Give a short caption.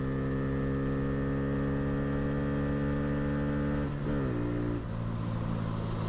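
The single-cylinder engine of a 2022 Honda Grom, fitted with an aftermarket cam, intake and ECU flash, pulls hard at high revs, its pitch climbing slowly as the bike accelerates.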